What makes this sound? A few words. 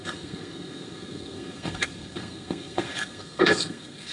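hammering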